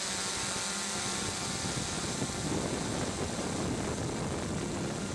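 Hexacopter drone's electric motors and propellers whirring steadily in flight, a constant hum of several steady tones over a rushing, wind-like noise.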